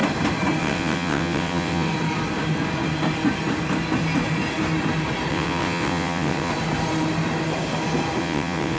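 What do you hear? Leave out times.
CSX freight train's coal gondola cars rolling past close by, steel wheels running on the rails in a steady, loud rumble with a constant low hum underneath.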